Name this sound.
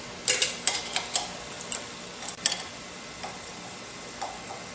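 metal tools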